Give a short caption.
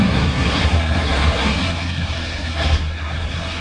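Mercedes-Benz Atego truck's diesel engine running as it drives slowly past.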